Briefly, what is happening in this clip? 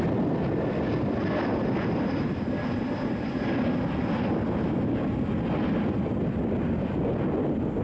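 Twin-engine jet airliner climbing out after takeoff: its jet engines make a steady low rumble.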